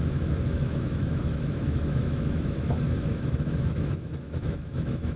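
Room exhaust fan running, a steady low rumble of air noise.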